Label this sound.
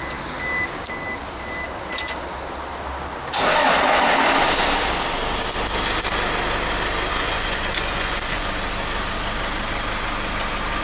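pickup engine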